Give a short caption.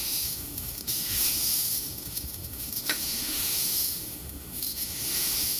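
A hand stirring a mix of beans, lentils and raisins in an aluminium pot.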